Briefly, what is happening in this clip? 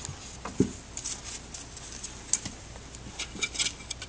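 A kitten playing with a feather toy on carpet: irregular light taps, scratches and rustles as it bats, pounces and scrabbles, with a few sharper knocks.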